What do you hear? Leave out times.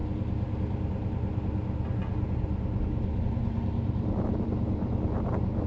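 An engine idling with a steady, even low hum.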